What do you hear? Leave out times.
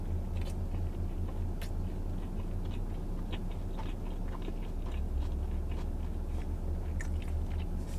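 A person chewing a mouthful of fast food with the mouth closed: soft, irregular clicks and smacks over a steady low hum inside the vehicle cabin.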